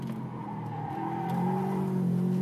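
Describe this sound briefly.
Subaru Impreza WRX's turbocharged flat-four engine heard from inside the cabin, pulling away and accelerating, its pitch climbing and dropping back with gear changes and throttle lifts.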